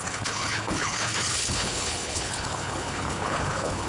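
A motor vehicle running with a steady low hum, with a few short clicks in the first couple of seconds.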